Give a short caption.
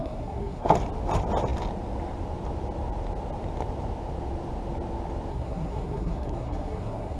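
A caught channel catfish thrashing and being handled in a plastic kayak.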